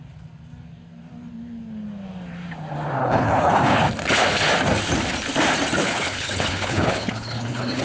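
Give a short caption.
A rally car's engine note falls away.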